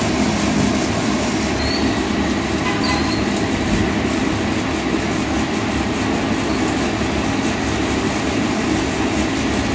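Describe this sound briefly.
Steady low mechanical rumble with a constant hiss, unbroken and unchanging.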